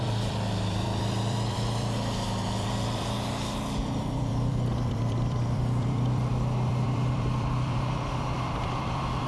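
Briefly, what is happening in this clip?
M109 155 mm self-propelled howitzer on the move: its Detroit Diesel V8 two-stroke engine running under load with tracks and running gear clattering. The engine note steps up and down several times as it drives.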